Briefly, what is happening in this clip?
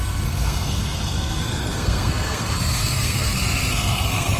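Steady hiss of water and air rushing through a brass backflow preventer and new copper line as it is charged with pressure, over a low rumble.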